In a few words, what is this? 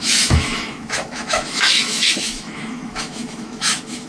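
pen on paper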